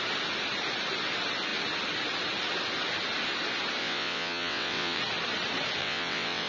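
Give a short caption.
Waterfall pouring down a rock face onto boulders: a steady, even rush of water that does not change.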